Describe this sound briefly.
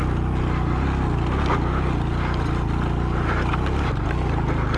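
Suzuki GS150SE motorcycle's single-cylinder four-stroke engine running steadily while riding a rough stony track.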